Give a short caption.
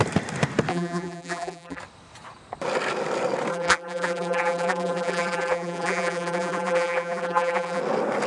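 Skateboard wheels rolling steadily on an asphalt path.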